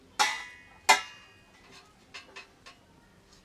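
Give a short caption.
Curry bubbling in a metal wok over a wood fire.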